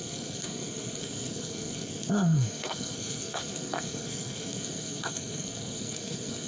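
Bolete mushrooms and onions frying in oil in a non-stick pan over a gas burner: a steady sizzle, with a spatula stirring and clicking against the pan a few times. About two seconds in comes a short low sound that falls in pitch.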